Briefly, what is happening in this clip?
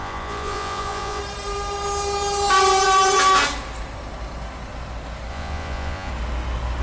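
A convoy of heavy trucks passing one after another, their diesel engines rumbling low while the drivers sound their horns again and again, in short toots and longer blasts of several tones.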